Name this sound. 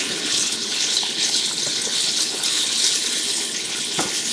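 frying pan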